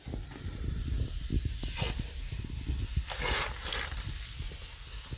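Ribeye steak sizzling on a hot grill, with louder bursts of hissing about two seconds in and again around three and a half seconds.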